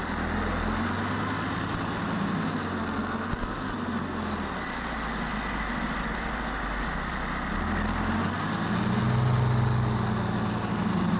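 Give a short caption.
An engine running steadily.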